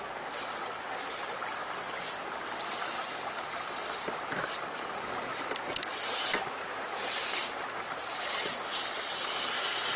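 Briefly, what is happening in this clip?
Creek water running steadily, with the small electric motor and gears of a Losi micro rock crawler whirring as it crawls over rocks.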